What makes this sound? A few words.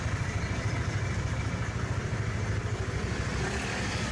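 truck engine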